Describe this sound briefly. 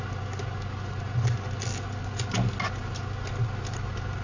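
Hands handling a roll of sticky tape and a thread on a wooden table.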